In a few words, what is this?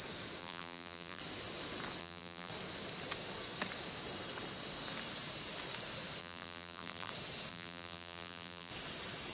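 insects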